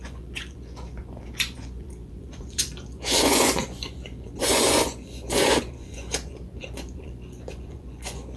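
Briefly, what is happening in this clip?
Close-miked chewing of bibim-guksu noodles with whelk and shiitake mushrooms: wet mouth clicks and smacks throughout.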